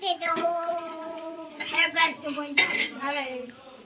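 A voice singing, holding one long steady note and then going on in a few shorter phrases.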